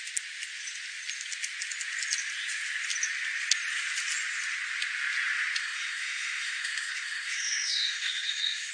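Birds pecking at birdseed scattered on gravel: irregular small clicks over a steady hiss. Near the end, a single short, high bird call slides down and then holds a note.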